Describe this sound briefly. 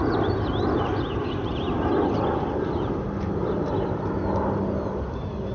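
Outdoor background noise, a steady low hum and rush.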